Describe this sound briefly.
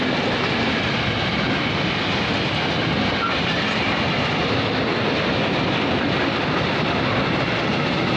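Freight train of high-sided open wagons rolling past at close range.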